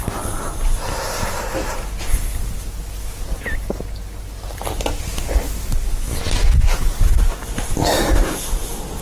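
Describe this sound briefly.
Shuffling, rustling and scattered knocks and clicks as a man gets up from his chair and reaches under a table to pick up a pet ferret.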